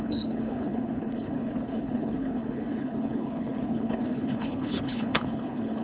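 Steady low mechanical hum of kitchen equipment, with a few light clicks late on and one sharper tick about five seconds in.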